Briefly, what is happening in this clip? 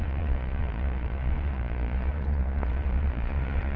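Low, steady rumble of an approaching Norfolk Southern diesel freight locomotive hauling tank cars.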